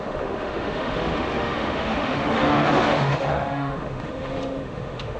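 Rally car on a gravel forest stage running hard as it approaches, loudest as it passes close about two and a half seconds in, then pulling away, with a few sharp ticks near the end.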